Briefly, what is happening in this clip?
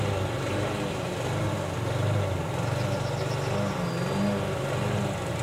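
A steady low engine hum with a few faint, short, high chirps over it.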